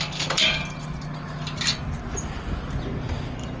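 A key rattling in a door lock and the door being opened, with a few sharp clicks in the first two seconds, then a low steady rumble.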